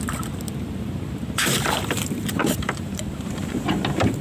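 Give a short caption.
Wooden deck boards and hatch covers of a small wooden fishing boat being shifted and handled.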